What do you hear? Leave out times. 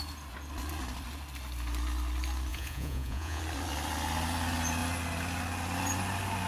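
Caterpillar D6R XL bulldozer's diesel engine working, its pitch rising and falling again and again as the load changes, with scattered light clicks and cracks.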